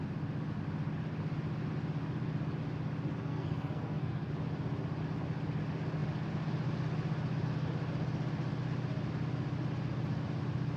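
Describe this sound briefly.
Diesel engines of approaching Florida East Coast Railway freight locomotives, under power, a steady low drone growing steadily louder as the train nears.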